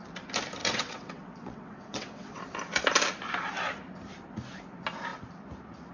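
Light clicks and clatter of plastic marker pens being gathered up and set down on a wooden desk, with a longer rustle of handling a little past the middle.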